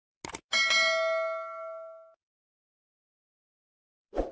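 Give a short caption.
A few sharp clicks.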